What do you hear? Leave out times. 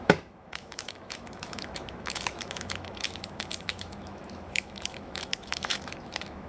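A crinkly snack packet crackling and crumpling in the hands as it is handled and opened.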